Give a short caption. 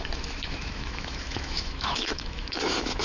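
Close-miked eating: a person biting and chewing meat pulled off a braised animal head, with many small wet clicks and mouth sounds.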